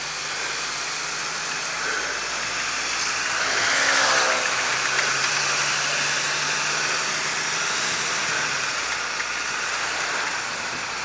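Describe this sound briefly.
Road traffic heard from a bicycle.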